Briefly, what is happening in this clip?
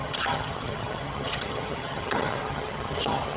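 Chef's knife chopping lettuce on a plastic cutting board.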